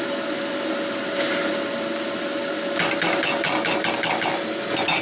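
Spatula stirring cauliflower in a stainless steel pot, then a quick run of sharp taps on the pot about two and a half seconds in, and one more tap a couple of seconds later. A steady hum with a held tone runs underneath.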